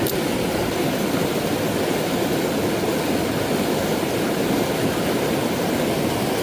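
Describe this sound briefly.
Water pouring over a low dam spillway and churning below it: a steady rush of whitewater.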